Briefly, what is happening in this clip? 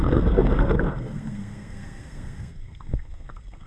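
A scuba diver breathing underwater through a regulator: a short, high hiss on each inhale.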